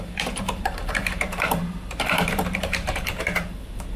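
Typing on a computer keyboard: a quick run of key clicks lasting about three seconds as a short sentence is typed and sent.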